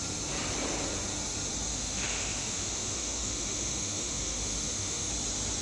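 Steady hiss from a robotic laser welding machine, with a faint steady hum beneath it and a couple of faint brief swishes, about a half and two seconds in.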